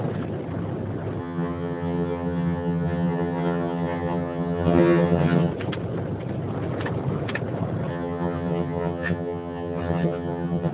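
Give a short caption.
Engine and road noise of a moving vehicle heard from inside the cabin, a steady low rumble with louder surges a few times.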